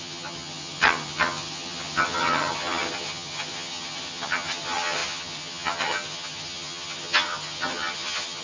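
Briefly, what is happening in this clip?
Fried rice sizzling on a Blackstone steel flat-top griddle, with a metal spatula scraping and clacking against the griddle surface at irregular moments as the rice is turned.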